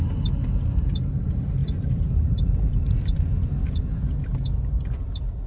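Low, steady rumble of a Toyota Corolla's engine and tyres heard from inside the cabin as the car drives slowly, with a faint light ticking repeating about three times every two seconds.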